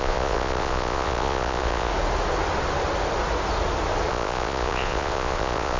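Outdoor hush of a minute's silence: a steady, faint background of outdoor noise, with a single faint bird chirp about four and a half seconds in.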